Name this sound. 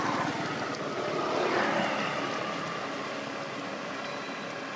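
ambient noise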